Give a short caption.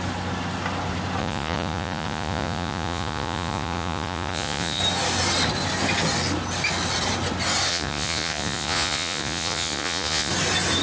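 Liebherr 962 crawler excavator's diesel engine running steadily under hydraulic load as it works its boom and bucket, with metal creaks and short high squeaks.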